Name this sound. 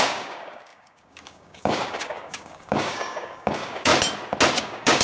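rifle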